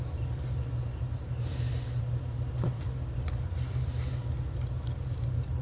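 A steady low hum with a few light clicks of a metal fork against a plastic frozen-dinner tray. One sharper click comes about three seconds in.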